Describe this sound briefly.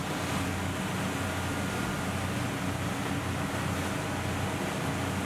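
Steady drone of a boat's engine under a constant wash of wind and water noise.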